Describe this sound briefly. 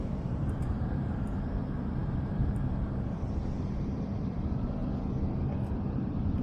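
Steady cabin drone of a jet airliner in flight: engine and rushing-air noise with a constant low hum.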